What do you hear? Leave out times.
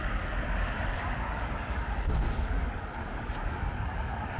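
Steady road traffic noise from a town street.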